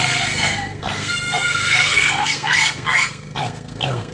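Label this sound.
piglet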